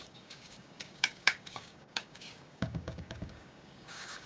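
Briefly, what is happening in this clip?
A round metal flour sieve being shaken: a soft hiss of flour falling through the mesh.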